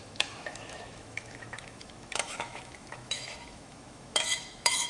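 Cendol coconut-milk mixture poured from a metal saucepan into a round aluminium cake mould, with metal clinking and scraping a few times. The loudest, slightly ringing clinks come near the end as the pour finishes.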